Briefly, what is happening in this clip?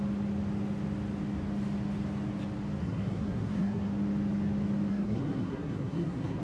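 Steady low machine hum at a constant pitch over an even rushing noise, from body-shop equipment running.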